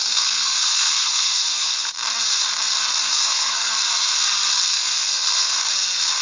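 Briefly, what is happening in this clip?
Electric engraving pen running with its vibrating tip pressed into a stripped screw in a MacBook Pro's bottom case, hammering at the screw head to work it loose. A brief rising whine comes first.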